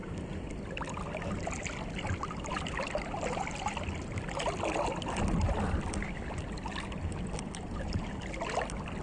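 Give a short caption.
Seawater gurgling and sloshing.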